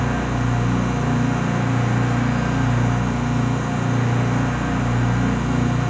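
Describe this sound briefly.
SST 2200 Turbo vacuum furnace system running under vacuum: a steady low machine hum with several held low tones and an even hiss, unchanging throughout.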